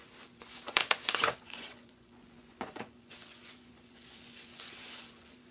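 Paper or plastic packaging crinkling and rustling as plates are unpacked from a gift box, in bursts that are loudest about a second in, with a softer rustle through the middle.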